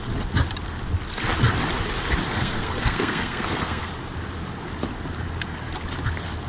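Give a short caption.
Rushing whitewater and kayak paddle strokes splashing, with water and wind buffeting the helmet-camera microphone.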